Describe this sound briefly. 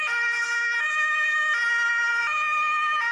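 Two-tone emergency sirens of several fire-brigade and rescue vehicles on a run, sounding together. Their alternating high-low notes overlap out of step.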